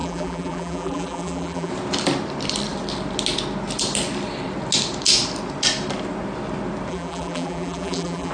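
Small plastic doll pieces clicking and snapping as they are handled and pressed onto a toy doll: a handful of sharp clicks from about two to six seconds in, the loudest a little past five seconds, over a faint steady hum.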